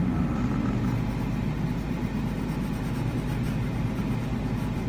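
Pencil lightly sketching on drawing paper: faint scratchy strokes over a steady low room hum.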